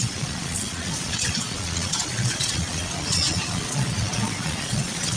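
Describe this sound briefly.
Water sloshing in a handheld plastic container, with scattered light clicks and taps.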